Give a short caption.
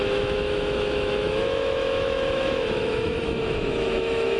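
FPV drone's electric motor whine picked up by its onboard camera, a steady high tone that dips and rises in pitch with throttle, a few times over the flight, over a constant rush of wind.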